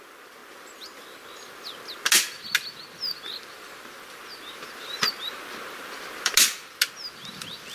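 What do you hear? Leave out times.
Staple gun firing into plastic sheeting over wood.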